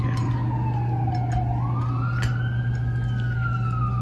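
An emergency vehicle siren wailing, its pitch falling slowly, rising again from about one and a half seconds in, then falling toward the end. A steady low hum and a few light clicks lie underneath.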